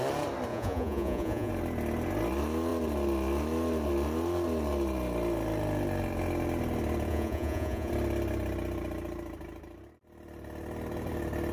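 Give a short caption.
Mercury two-stroke outboard with ADI ignition running on a test stand, freshly timed to about 19 degrees maximum advance. It runs steadily.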